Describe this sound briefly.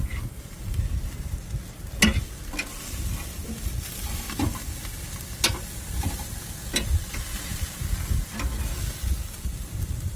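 Steaks sizzling on a barrel grill's grate, a steady hiss broken by a few sharp clicks of metal tongs against the grate and meat.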